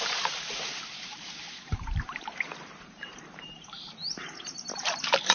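Handling noise of a freshly caught brown trout in a landing net at the stream's surface: brushing and light splashing, with a dull bump a little over one and a half seconds in and a cluster of clicks and splashes near the end. A few short bird chirps come through about three and a half to four and a half seconds in.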